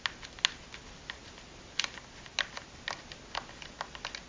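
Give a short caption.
Small screwdriver prying and scraping at the plastic housing of a cordless rotary multitool to open it, with irregular clicks, taps and scratches of metal on plastic and of the tool being handled.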